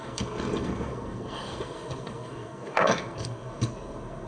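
Small hard objects handled on a workbench: a few light clicks and one sharp knock about three seconds in.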